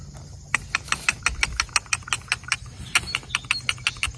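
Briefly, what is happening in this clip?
Horses grazing close by, tearing and chewing grass.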